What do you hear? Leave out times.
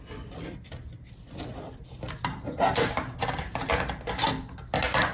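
Laptop heatsink and fan parts handled against a wooden desk.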